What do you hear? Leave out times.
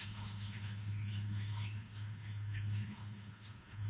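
A cat lapping water from a plastic bowl.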